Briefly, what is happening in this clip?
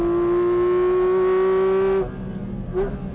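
Porsche 718 Cayman GT4 RS's naturally aspirated 4.0-litre flat-six heard from inside the cabin, revving hard at full throttle in about five long pulls that rise slowly in pitch. The pulls are broken by quick gear changes of its PDK gearbox and by lifts off the throttle, where it falls quieter.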